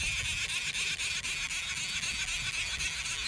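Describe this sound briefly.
Fishing reel drag buzzing steadily as a hooked fish, the wahoo being fought, pulls line off against the drag.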